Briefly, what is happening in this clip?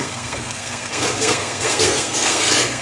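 Vegetables frying softly in a pot.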